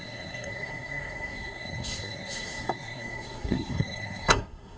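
A steady high-pitched warning tone sounds from the Proton Perdana's cabin while someone moves and knocks about getting out. About four and a half seconds in, the door is shut with a loud thud, the tone cuts off, and the idling engine's low hum carries on more quietly.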